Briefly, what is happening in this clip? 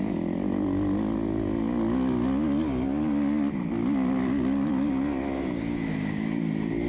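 Motocross bike's engine heard close from the onboard camera, revving hard and dropping off again and again as the bike is ridden round a dirt track.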